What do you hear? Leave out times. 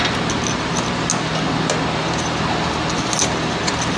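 Scattered small clicks, taps and rattles from hands handling an oxygen sensor's wiring and plastic connector under a vehicle, over a steady low hum.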